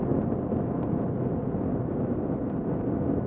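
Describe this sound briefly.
Kawasaki KLR650's single-cylinder four-stroke engine running steadily at cruising speed, with wind and road noise, heard from a helmet-mounted camera.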